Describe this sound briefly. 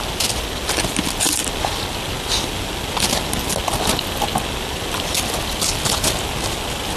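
Irregular crunching and crackling from a Lagotto Romagnolo puppy stepping and nosing about in crusty snow and dry forest litter close to the microphone.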